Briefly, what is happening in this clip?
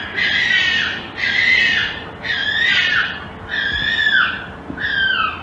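Recording of a red fox calling.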